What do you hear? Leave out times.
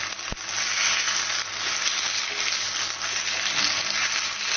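Marinated fish slices shallow-frying in a little oil in a non-stick pan, sizzling steadily.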